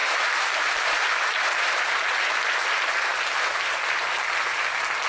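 Audience applauding with dense, steady clapping that eases slightly near the end.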